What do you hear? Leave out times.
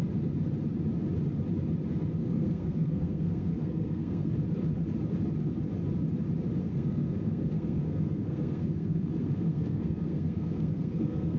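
Airbus A320 cabin noise heard inside the cabin at a window seat during the climb: a loud, steady roar of the engines and airflow, mostly deep, with faint steady tones above it.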